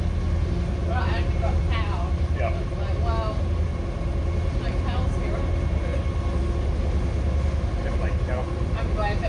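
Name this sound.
boat engine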